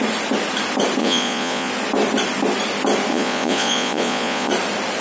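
Marker pen writing on a whiteboard: an irregular string of short taps and strokes as the tip is pressed and lifted, with a few brief high squeaks from the felt tip.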